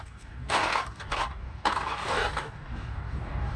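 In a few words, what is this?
cans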